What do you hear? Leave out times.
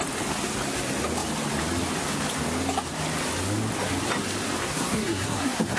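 Jeep Wrangler wading through deep, muddy water on a flooded trail: steady rushing and splashing of water against the body and wheels, with the engine running underneath.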